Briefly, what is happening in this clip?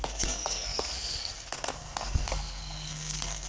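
Fireworks and firecrackers going off all around: a dense run of sharp bangs and pops from aerial shells and firecrackers.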